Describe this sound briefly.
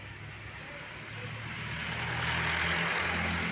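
A motor vehicle passing by.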